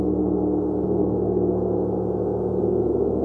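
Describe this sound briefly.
Gong played continuously: a dense, unbroken wash of many overlapping ringing tones that swells gently and never dies away.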